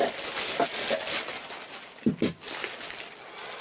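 Plastic wrapping rustling and crinkling as it is pulled off a machine by hand, with a few small clicks. Two quick knocks about two and a half seconds in are the loudest sounds.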